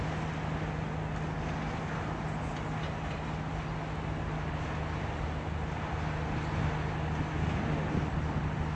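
Freight train of autorack cars rolling steadily past, a constant rumble of steel wheels on the rails with a steady low hum underneath.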